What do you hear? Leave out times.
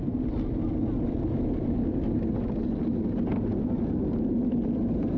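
Gravity luge cart rolling down a concrete track, heard from on board: a loud, steady rumble of the wheels on the concrete with a low hum.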